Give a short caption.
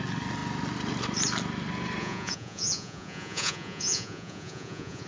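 Feathers being pulled from a chicken carcass by hand, giving soft rustles and tearing sounds.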